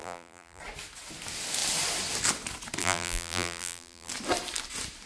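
Cardboard box being opened by hand: flaps scraping and rustling, with scattered knocks and clicks, and a longer stretch of rustling about one and a half seconds in, with some crinkling of the plastic wrap around the toilet inside.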